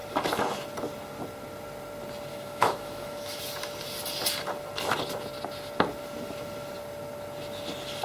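Sheets of thin office paper, painted in oil, being handled and leafed through: brief crisp rustles and a few sharp taps, the loudest about two and a half and five and a half seconds in, over a steady electrical hum.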